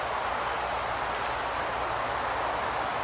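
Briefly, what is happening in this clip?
Steady rush of river water flowing.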